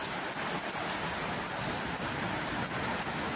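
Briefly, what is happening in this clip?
Heavy rain pouring steadily onto a concrete alley and the house roofs beside it, a dense even hiss starting a moment in.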